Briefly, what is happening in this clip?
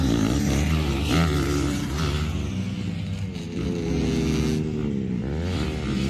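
Dirt bike engine revving, its pitch rising and falling with the throttle.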